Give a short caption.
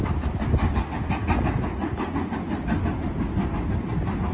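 BR Standard 5 two-cylinder steam locomotive working away from the station, its exhaust beats a quick even chuffing that grows fainter as the train moves off.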